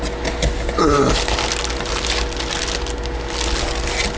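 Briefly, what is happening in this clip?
Clear plastic bag crinkling and rustling as a bagged jersey is handled and lifted out of a cardboard box.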